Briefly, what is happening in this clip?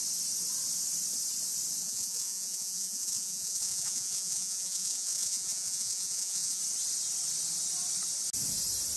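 A dense, steady chorus of summer cicadas: one continuous high-pitched buzzing hiss with no breaks.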